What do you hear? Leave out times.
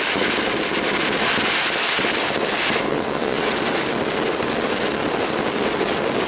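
Aerial fireworks display in a dense barrage, with many bursts going off in quick succession without a break at a steady loudness.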